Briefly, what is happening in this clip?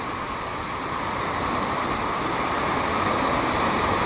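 Wind buffeting the microphone over a steady outdoor rushing noise.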